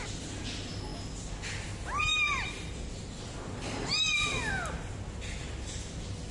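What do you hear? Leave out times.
Tiny kitten meowing over and over.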